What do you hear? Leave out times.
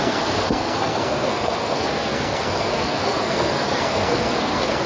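Shallow rocky stream running over stones, a steady wash of water.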